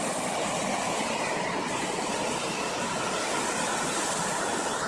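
Steady rushing noise of ocean surf on the beach, with a short knock near the end.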